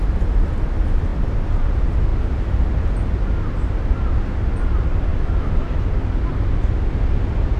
shinjuku gyoen gardens, tokyo - tinwhistler
Shinjuku, Tokyo, Japan